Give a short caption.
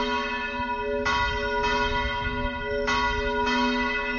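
Church tower bells rung by hand in a traditional Spanish toque, each stroke ringing on into the next.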